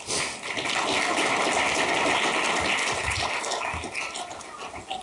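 Audience applauding, a dense spread of claps that holds steady and then dies away near the end.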